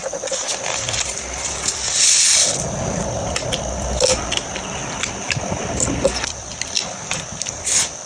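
Small handling sounds of sand painting: light clicks, taps and scrapes from a plastic spoon and a toothpick working colored sand over the sheet and its cups. A short hiss of sand comes about two seconds in, and a sharp tap about five and a half seconds in.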